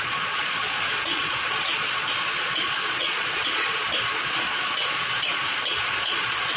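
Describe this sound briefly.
Pua batter deep-frying in hot oil in an iron kadhai: a steady sizzle.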